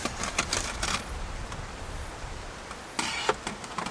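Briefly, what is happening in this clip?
Steady rain falling on a forest campsite, with a couple of faint chirps.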